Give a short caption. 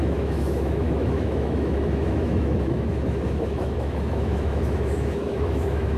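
Freight train of covered hopper cars rolling steadily past: a continuous rumble and rattle of steel wheels on rail.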